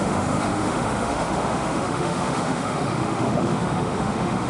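Diesel engine of a large intercity coach running close by, a steady, loud engine noise with no breaks.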